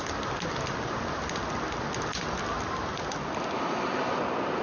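Campfire crackling, with sharp irregular pops and snaps over a steady hiss. A little over three seconds in it gives way to the steady rush of flowing water.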